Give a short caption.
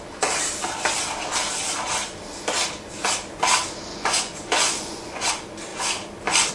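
Metal spoon stirring buttered digestive-biscuit crumbs in a metal cake tin, scraping and clinking against the tin in repeated quick strokes.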